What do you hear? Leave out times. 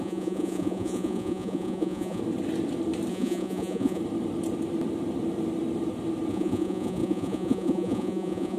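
A steady machine hum with a low drone, like a running appliance motor or fan.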